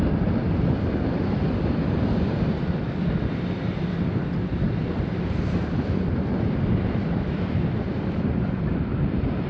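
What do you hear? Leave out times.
Hitachi 870 mining excavator and Caterpillar 777 haul truck at work, the excavator loading the truck.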